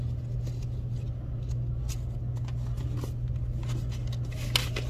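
US paper bills being handled and flipped through by hand, soft scattered rustles with a louder crinkle near the end, over a steady low hum.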